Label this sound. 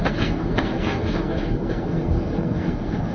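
handling noise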